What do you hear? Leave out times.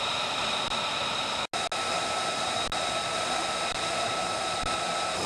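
Jet engine noise.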